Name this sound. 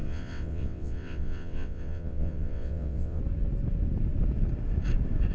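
wind noise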